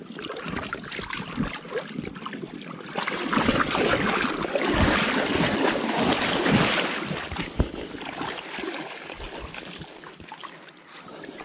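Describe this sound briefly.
Shallow water splashing and sloshing around waders and a scoop net as someone wades and scoops.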